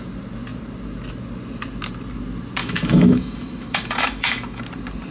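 Hard plastic toy parts clicking and knocking as the DX XGeats Raise Buckle is handled and fitted onto the Desire Driver belt: scattered light clicks, a dull knock about two and a half seconds in, then a quick run of sharp clicks.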